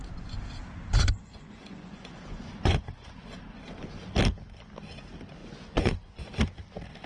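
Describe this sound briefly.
A Nomad RootSlayer digging shovel stabbing into turf and soil to cut a plug over a detected target: a series of sharp strikes, each with a short scrape. The camera microphone is mounted on the shovel, so each strike is close and loud.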